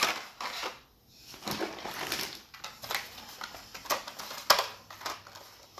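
Plastic blister-card packaging of toy cars being handled and set down: irregular crinkles, crackles and light knocks, the sharpest about four and a half seconds in.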